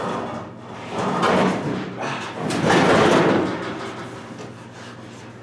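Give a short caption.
Rusty sheet-metal truck nose banging and rattling against its mounts as it is pushed and shifted into place, in about half a dozen bursts of clanks with quieter gaps between. The nose is catching on a new bracket.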